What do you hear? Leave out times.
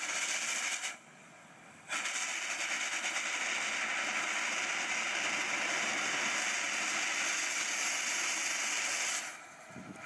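1925 Erie Model B steam shovel at work.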